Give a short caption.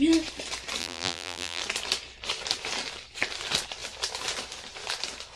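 Clear zip-top plastic bag crinkling and crackling as it is handled close to the microphone, a dense run of sharp little crackles throughout.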